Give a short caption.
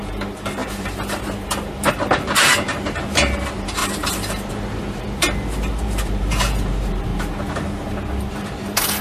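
Irregular sharp knocks and clunks of a steel rocket stove and TIG torch being handled and set down on a steel bench plate, a few short hissing bursts among them, over a steady low electrical hum.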